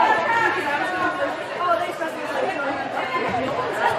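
Many overlapping voices of spectators and players chattering and calling out across an indoor arena, loudest at the start and easing off.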